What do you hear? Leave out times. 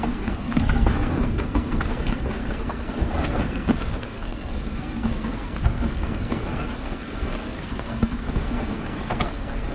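Mountain bike riding fast down a dirt trail: wind rushing over the microphone and tyres rolling on the dirt, with the bike rattling and knocking over bumps throughout.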